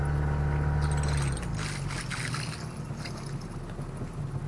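Small boat's engine running steadily, then dropping in speed and level about one and a half seconds in and running unevenly at a low throttle.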